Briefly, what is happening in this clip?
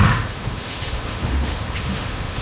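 Steady rain falling on a wet outdoor concrete court.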